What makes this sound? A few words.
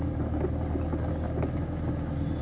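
excavator engine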